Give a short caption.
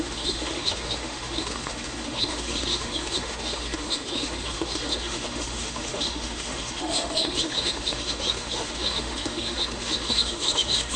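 Finches chirping in a steady run of short, quick notes, with wings fluttering as birds come and go.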